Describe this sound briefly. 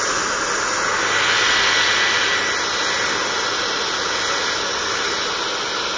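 Handheld hair dryer blowing on long wet hair.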